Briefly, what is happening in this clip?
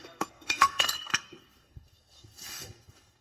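Metal tools and parts clinking and clanking.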